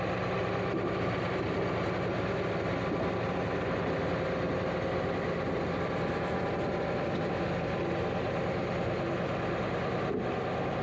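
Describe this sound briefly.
John Deere 850J crawler dozer's diesel engine running steadily.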